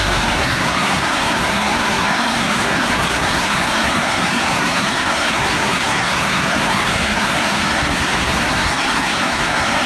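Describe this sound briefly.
Water rushing steadily over a low stone weir at a shallow ford, an even wash of noise with no break.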